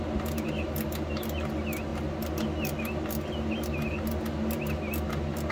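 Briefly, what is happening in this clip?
Ratchet with a 10 mm socket clicking in quick irregular runs while the bolts on a truck's oil cooler line block are loosened, over a steady low hum.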